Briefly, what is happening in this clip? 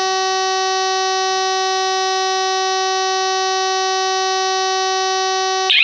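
Logic 4 keyswitch burglar alarm panel's entry-delay buzzer holding one steady tone while the entry delay counts down.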